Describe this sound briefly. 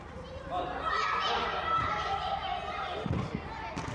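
Children's voices echoing in a large indoor hall, with several dull thumps of a football being kicked.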